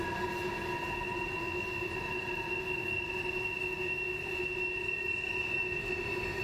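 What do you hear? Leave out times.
Freight train of coal hopper cars rolling past on a tight curve, its steel wheels squealing against the rails in several steady, slowly wavering tones over the low rumble of the cars: flange squeal from the curve.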